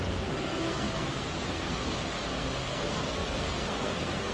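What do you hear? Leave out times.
Steady rushing noise of wind and rough surf, with uneven low rumbling from wind on the microphone.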